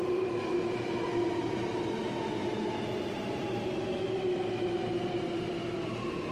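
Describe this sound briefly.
Alstom Metropolis metro train running into an underground station platform and braking.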